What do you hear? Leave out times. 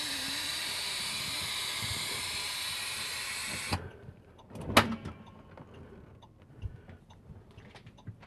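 Compressed air hissing from the school bus's air system, most likely the air brakes as the brake pedal is set.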